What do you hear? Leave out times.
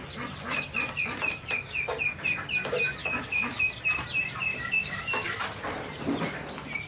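Chickens clucking in a coop, over a running chorus of short, rapid high chirps.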